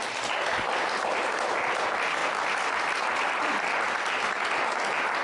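Studio audience and panel guests applauding: dense, steady clapping that starts suddenly and keeps going.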